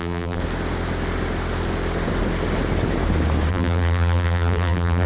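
Small motorboat's engine running steadily, with wind noise on the microphone and water rushing past the hull. The engine note shifts a little about three seconds in.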